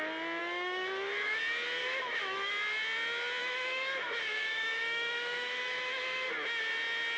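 Honda CBX 1050's inline-six engine accelerating hard under a rider. Its pitch climbs steadily and drops sharply at three upshifts, about two, four and nearly six and a half seconds in.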